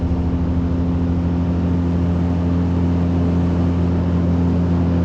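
Outboard motor running at a steady speed, a constant low hum with even overtones.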